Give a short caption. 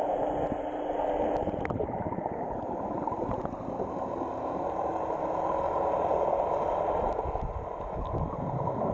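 Muffled underwater water noise picked up by an action camera in a waterproof housing: a dense, dull rushing and gurgling of water around the case.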